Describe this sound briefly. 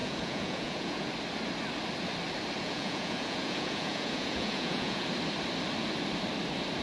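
Steady rush of ocean surf breaking and washing up on a sandy beach.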